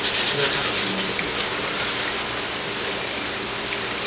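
Sandpaper rubbed by hand over the finish of a harp's pillar in quick, even back-and-forth scratching strokes, about eight a second, sanding off paint marks that sit on top of the finish. The strokes stop about a second in, leaving only faint handling sounds.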